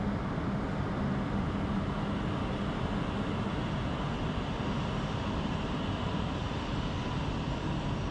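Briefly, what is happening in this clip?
Shinkansen train noise: a steady, loud rush of wind and rail roar.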